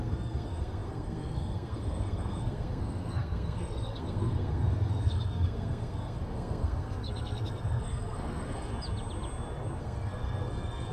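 Low wind rumble on the microphone, with a faint steady high whine from the distant RC plane's electric motor. Short chirps in quick runs of three to five come every couple of seconds.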